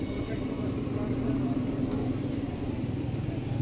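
Busy street ambience: a steady mix of crowd voices and motor-vehicle engine noise from traffic, with no single sound standing out.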